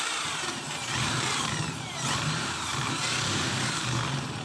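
Cordless drill running with its bit pressed into fibre cement (Hardiflex) board, countersinking a recess for a blind rivet head. The motor speed rises and falls as the bit cuts.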